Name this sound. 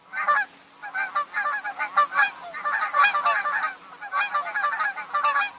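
geese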